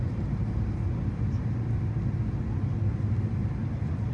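Steady low rumble of a jet airliner in flight, heard inside the cabin: engine and airflow noise.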